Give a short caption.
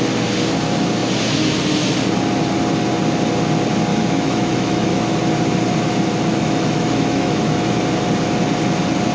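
Stationary long-belt sander running steadily with a 40-grit belt.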